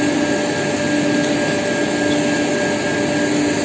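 A steady mechanical hum with a constant pitch and an even hiss beneath it, unchanging throughout.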